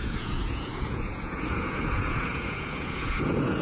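A small lit firework hissing steadily as it burns in a gloved hand, with wind rumbling on the microphone; about three and a half seconds in the flame flares up with a louder rushing swell.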